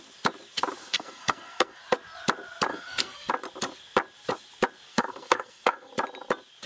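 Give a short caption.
Wooden pestle pounding shallots and lemongrass in a wooden mortar.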